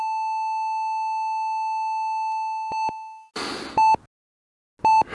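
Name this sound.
gasping breath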